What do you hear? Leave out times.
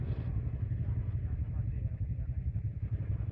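Enduro motorcycle engines running on a dirt trail: a steady low engine drone throughout.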